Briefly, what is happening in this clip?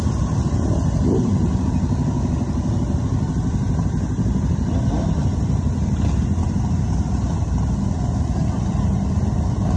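A long procession of motorcycles riding past, many engines running together in a steady, loud low drone.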